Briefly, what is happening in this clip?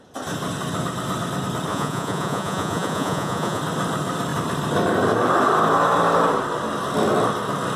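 Small 50 cc youth ATV engine being started.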